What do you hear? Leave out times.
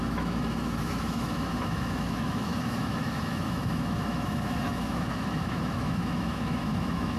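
JCB backhoe loader's diesel engine running steadily under load while its backhoe arm digs into wet earth, with a few faint knocks.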